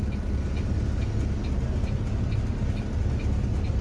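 Vehicle engine and road rumble heard from inside the cab, a steady low drone, with a light ticking about four times a second.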